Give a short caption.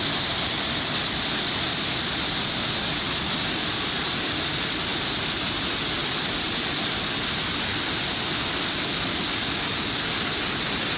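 Waterfall pouring over rocks into rapids: a loud, steady rush of falling and churning water.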